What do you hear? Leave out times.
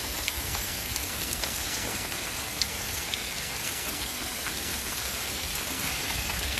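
Small hail falling steadily onto a garden, its gravel paths and a wooden deck railing: a dense, even hiss made of many small ticks and taps.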